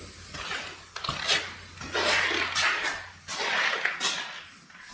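Soft shoe scuffs on a concrete floor at a walking pace, about seven steps, over a faint low hum that fades out about midway.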